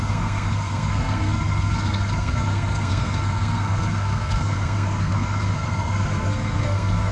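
A steady low mechanical hum with a few faint, steady higher tones above it; it does not change.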